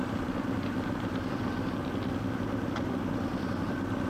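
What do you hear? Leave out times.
Radio-controlled Hawker Hurricane model taxiing on tarmac at low throttle: a steady engine-like rumble with a faint steady high whine from its brushless electric motor and propeller, and a few faint ticks.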